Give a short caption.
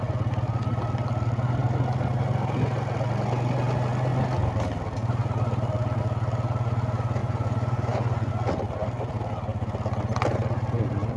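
Motorcycle engine running steadily while riding.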